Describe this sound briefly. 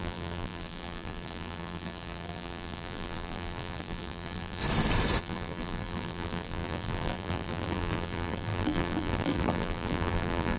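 Waffle batter sizzling on the hot plates of an electric waffle maker.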